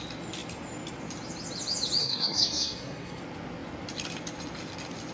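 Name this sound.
songbird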